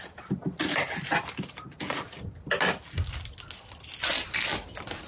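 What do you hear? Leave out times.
Dry, papery red onion skin being torn and peeled off by hand, in short irregular crackling rustles.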